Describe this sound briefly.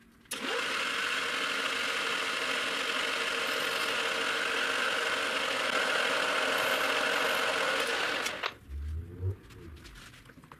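Metal lathe running while turning a cast part, with a steady mechanical whir.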